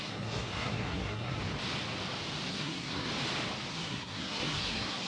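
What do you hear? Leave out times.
Steady rushing sea and wind noise, like waves breaking along a ship's side at speed.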